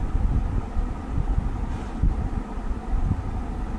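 Steady low rumble of background noise picked up by the microphone, with one soft thump a little over two seconds in.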